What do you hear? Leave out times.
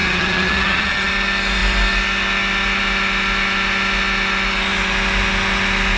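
Rotax engine and propeller of a powered parachute droning steadily in flight.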